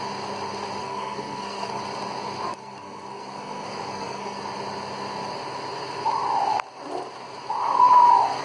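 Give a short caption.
Steady hum.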